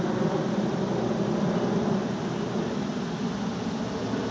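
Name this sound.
engine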